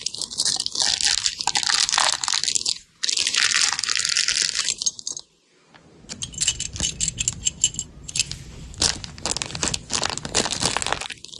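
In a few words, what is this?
plastic bag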